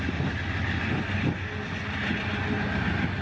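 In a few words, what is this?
passenger train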